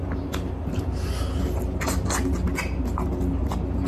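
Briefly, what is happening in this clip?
Close-up eating sounds of chicken curry and rice eaten by hand: chewing and wet mouth smacks, with fingers squishing rice on a banana leaf. Frequent small sharp clicks over a steady low hum.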